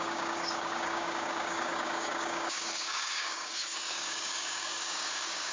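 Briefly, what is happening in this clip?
Compressed air hissing steadily from a truck tyre's open valve stem while the valve core is being changed.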